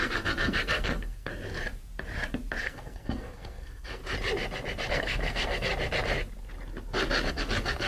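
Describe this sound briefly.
Sandpaper on a sanding bar rubbed quickly back and forth along the edge of a wooden rocket e-bay sled plate, rounding off its tabs.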